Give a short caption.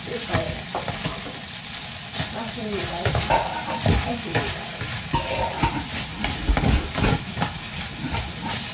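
Vegetables sizzling in oil in a metal camping pot while being stirred, the utensil clicking and scraping against the pot.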